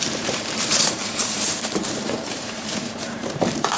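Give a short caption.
Thin plastic wrapping rustling and crinkling as hands handle it around a newly unboxed pet feeder, in irregular spells of rustle.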